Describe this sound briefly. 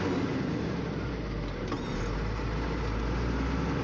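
Truck engine running steadily with road noise from the tyres on a wet road, heard from inside the cab.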